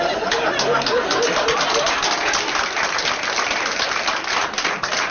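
Audience laughing and applauding after a punchline: steady, dense clapping with laughter over the first second or so.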